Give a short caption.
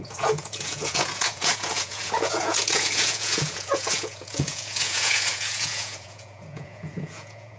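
Card box packaging being handled and opened: plastic wrap crinkling and tearing, with cardboard and plastic clicks and taps.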